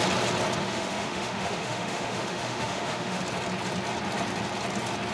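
Açaí pulping machine (batedeira) running steadily while grinding the fruit into pulp, a constant mechanical hum and whir.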